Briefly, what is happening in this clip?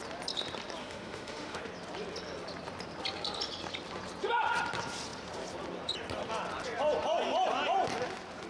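Football kicked and bouncing on a hard court, sharp thuds scattered through, amid players' shouts and calls.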